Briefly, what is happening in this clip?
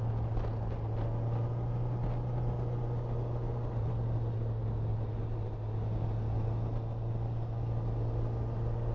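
Motorcycle engine running at a steady cruise.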